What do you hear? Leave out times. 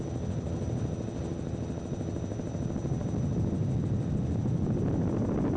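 Helicopter engine and rotor noise heard from inside the cabin: a steady low drone with a hum of steady tones.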